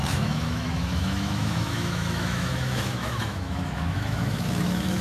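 Several front-wheel-drive demolition derby cars' engines revving hard together, their pitches rising and falling as the cars drive and ram, with a couple of sharp bangs of cars colliding.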